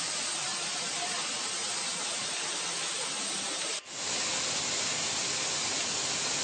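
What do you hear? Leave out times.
Monsoon-swollen waterfall: a steady rush of fast-flowing, muddy water pouring over rock ledges.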